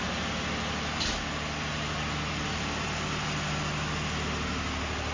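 Kohler marine generators running in a yacht's engine room: a loud, steady low hum, with one brief knock just under one and a half seconds in.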